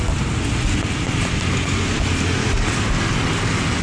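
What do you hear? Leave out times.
Light drizzle.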